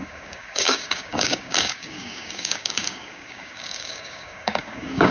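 Light, scattered plastic clicks and taps of a diamond-painting drill pen and its small resin drills as they are picked from a plastic tray and pressed onto the magnets.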